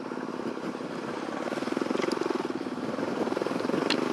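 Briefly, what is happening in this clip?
Suzuki DRZ400E single-cylinder four-stroke dirt bike engine running on a trail ride.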